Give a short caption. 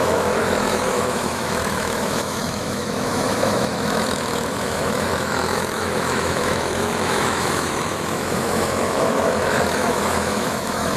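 Several dirt-oval racing go-karts lapping the track together.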